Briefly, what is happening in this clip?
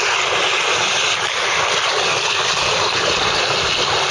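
Water rushing and splashing over a waterproof camera as it slides down a waterslide, a steady loud hiss.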